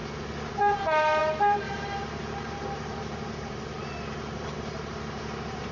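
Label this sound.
railcar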